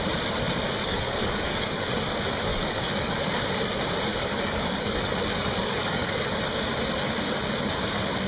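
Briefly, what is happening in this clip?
Mountain stream water pouring over granite boulders into a pool in a small cascade, a steady rush of falling water.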